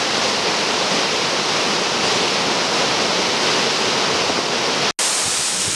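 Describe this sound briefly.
Swollen, muddy floodwater pouring over a small weir: a steady, even rush of water noise.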